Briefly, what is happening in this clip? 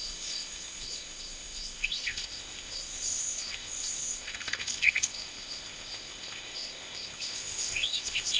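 Woodland birds calling and singing.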